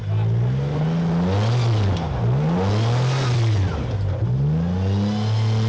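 Lifted Toyota Tacoma pickup's engine revving in repeated surges, the pitch climbing and dropping several times as the truck crawls up over large rock ledges under load.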